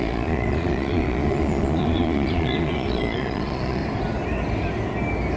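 Steady outdoor background noise, a low hiss and rumble, with a few faint bird chirps and short calls in the middle.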